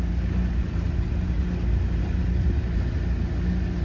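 A boat's outboard motor running steadily at an even speed.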